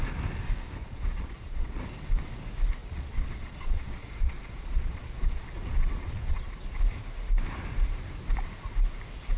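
Footsteps of a person walking steadily through knee-high wet pasture grass, heard as low thuds about two a second.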